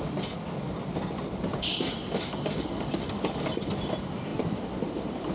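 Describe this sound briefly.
Narrow-gauge excursion train rolling along its track.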